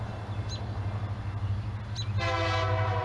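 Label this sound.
train horn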